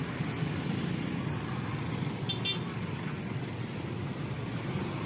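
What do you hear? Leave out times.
Motorcycle engines idling amid steady road-traffic noise, with a few short horn toots.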